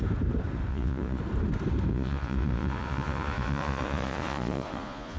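Wind buffeting the microphone while moving alongside a cyclist on a street, with road noise under it. It is a dense, fluttering rumble that fades near the end.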